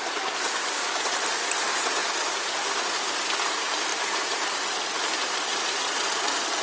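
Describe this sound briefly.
Tiny air-cooled single-cylinder gasoline engine of a model locomotive running steadily at speed.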